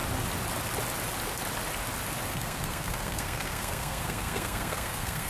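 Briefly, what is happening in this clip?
Steady rain falling, a constant hiss full of fine drop ticks over a low rumble.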